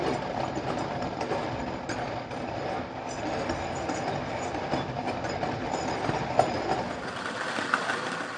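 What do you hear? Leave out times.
Metal Slinky being shaken hard to send waves along it, its coils clattering and jangling against each other and the tabletop.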